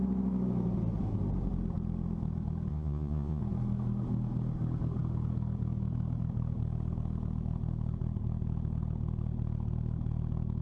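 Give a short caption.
2006 Dodge Viper SRT-10's 8.3-litre V10 idling after a cold start.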